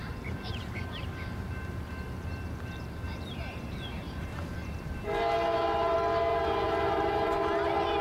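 Air horn of a GE C40-8W diesel locomotive leading an approaching freight train, starting about five seconds in as a loud chord of several notes held steadily. A low rumble from the approaching train runs underneath.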